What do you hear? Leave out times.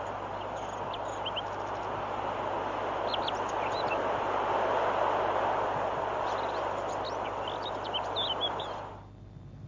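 A played-back recording of the sounds of the World War I armistice, the moment the guns ceased fire.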